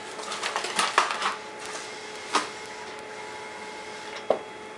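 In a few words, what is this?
hand tools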